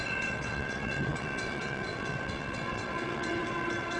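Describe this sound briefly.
San Diego Trolley light-rail cars running on street track with a steady whine, wheels clicking a few times over rail joints.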